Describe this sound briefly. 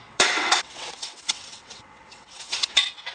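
Sharp clattering knocks and clinks of things being handled.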